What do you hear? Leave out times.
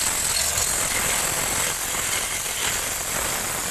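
Sandpaper held against a wooden bowl spinning on a lathe, giving a steady hiss.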